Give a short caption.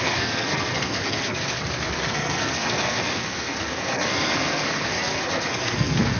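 Steady heavy rain pouring down.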